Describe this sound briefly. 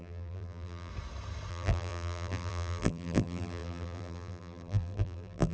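Aerial fireworks shells launching and bursting.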